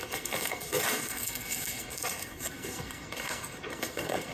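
A small cardboard sunglasses box being handled and opened by hand: scattered clicks and rustling of cardboard and packaging, with two louder clicks, one at the start and another about a second in.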